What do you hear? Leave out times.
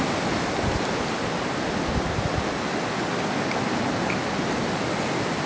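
Steady rush of wind outdoors, an even noise with no distinct sounds standing out.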